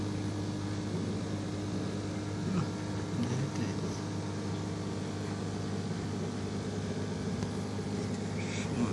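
Aquarium pump humming steadily, a low electrical drone with a few faint, brief higher sounds over it about two and a half to three and a half seconds in and near the end.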